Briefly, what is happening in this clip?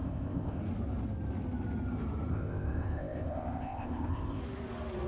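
410 sprint car engines running, a dense steady rumble.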